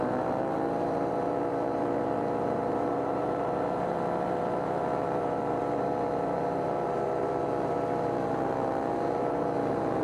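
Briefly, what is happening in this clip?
Powered paraglider's engine and propeller running steadily in flight.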